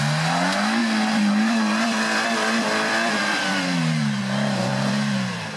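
Suzuki Jimny's engine revving hard under load as the 4x4 climbs out of a deep muddy rut. The revs rise over the first second, hold high, dip a little past halfway, then fall away near the end.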